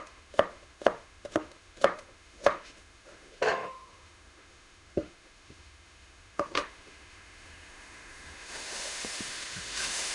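Kitchen knife chopping carrots into large chunks on a wooden cutting board: about nine sharp, irregular knocks. Near the end, meat and onions start sizzling in a kazan while a spatula stirs them, a steady hiss that grows louder.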